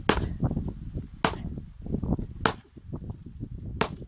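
A knife chopping into the base of a palm frond: four sharp strikes about a second and a quarter apart, with dry fronds rustling and crackling between the blows.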